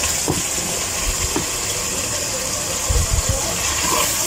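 Chicken curry sizzling faintly in the pot as a spatula stirs it, with a few light taps and scrapes of the spatula against the pot.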